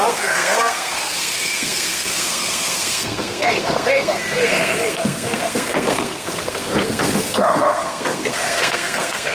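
Sheep bleating, wavering calls at the start and again around four to five seconds in, over a steady background hiss.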